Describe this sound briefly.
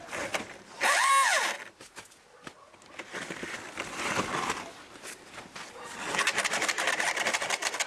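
RC truck's 540-size brushed electric motor whining up and down in short bursts of throttle as its chained wheels spin and dig in snow.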